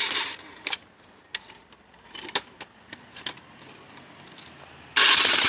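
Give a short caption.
Corded Bosch electric breaker hammer (jackhammer) chiselling out the concrete footing of a fence post, with a steady rapid hammering.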